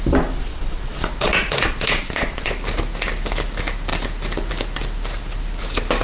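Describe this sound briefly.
A deck of oracle cards shuffled by hand: a run of quick, irregular soft clicks and flicks as the cards slide and slap together.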